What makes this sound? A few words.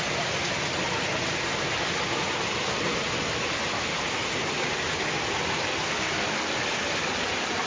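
running water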